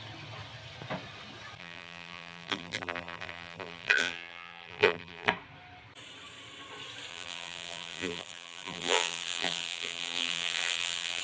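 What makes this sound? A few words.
frying food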